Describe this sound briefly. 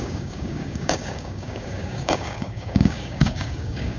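Aerial fireworks shells bursting.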